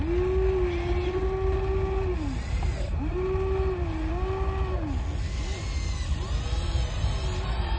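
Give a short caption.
Huina RC excavator's electric motors whining in a series of separate movements. Each whine rises in pitch as it starts and drops away as it stops.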